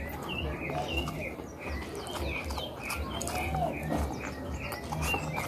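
Small birds chirping over and over, with a few faint clicks and smacks from someone eating rice by hand.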